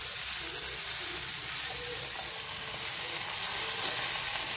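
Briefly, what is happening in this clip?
Hot oil in a wok sizzling with a steady hiss as handfuls of fresh kangkung (water spinach) are dropped in on top of fried belacan paste, giving off steam.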